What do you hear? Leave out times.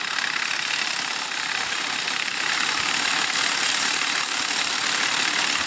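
Horse-drawn sickle-bar mower pulled by a mule team, its ground-driven gearing and reciprocating cutter bar clattering steadily as it cuts hay.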